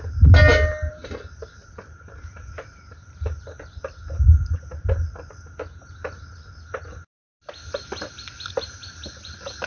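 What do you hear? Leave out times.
A bamboo stick stirring a liquid mixture in an earthen pot.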